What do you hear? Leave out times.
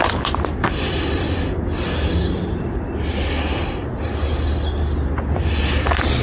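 Footsteps crunching on a gravel path in short clusters, with the walker's breathing close to the microphone and a steady low rumble of traffic underneath.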